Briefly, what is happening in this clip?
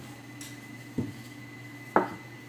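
Wooden rolling pin knocking and thudding against a floured table while dough is rolled out.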